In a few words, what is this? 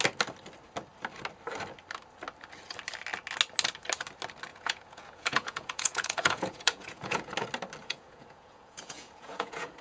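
plastic packaging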